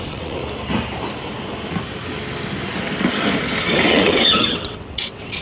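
RC car driving up the concrete sidewalk: motor whine and tyres rolling, growing louder as it comes close about four seconds in, then fading.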